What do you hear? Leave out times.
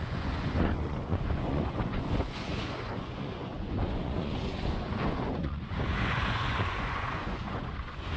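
Wind buffeting the microphone of a camera moving down a ski slope.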